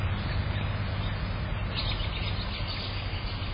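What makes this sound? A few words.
outdoor ambience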